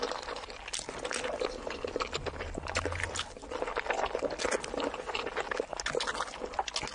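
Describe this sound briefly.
Close-miked chewing of boiled eggs coated in spicy curry sauce: a dense run of wet clicks and smacks from the mouth.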